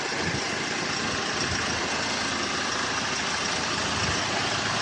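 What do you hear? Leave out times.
Honda Accord i-CTDi four-cylinder diesel idling steadily through a straight-through 2¼-inch exhaust with the catalytic converter deleted.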